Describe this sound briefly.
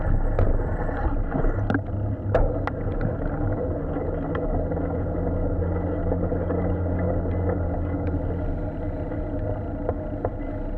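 Riding noise from a bicycle-mounted camera on a wet street.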